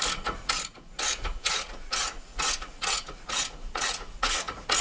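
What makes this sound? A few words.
ratchet wrench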